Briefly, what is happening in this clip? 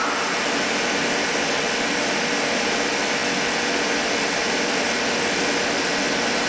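Kearney & Trecker No. 3CH vertical milling machine running under power, its 7-1/2 HP three-phase motor and gear-driven spindle giving a steady mechanical hum with a constant whine.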